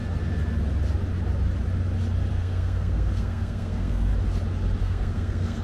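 Outdoor street ambience dominated by a steady low engine hum, with faint scattered ticks and background noise.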